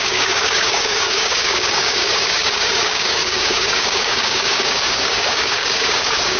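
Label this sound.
stream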